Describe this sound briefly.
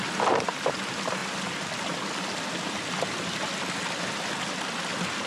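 A small mountain stream runs and splashes over rocks in a steady, unbroken rush of water.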